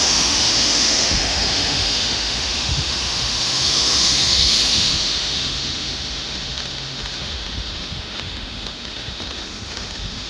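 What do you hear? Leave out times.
Steady rain with traffic passing on a wet road.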